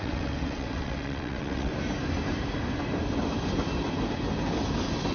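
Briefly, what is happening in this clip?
CSX freight train's diesel locomotive horn sounding the grade-crossing pattern as the train approaches.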